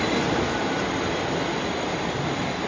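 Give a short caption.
Matterhorn Gotthard Bahn metre-gauge train with a Deh 4/4 baggage railcar pulling out and passing close by. Wheels clatter over the rail joints and squeal thinly on the curves.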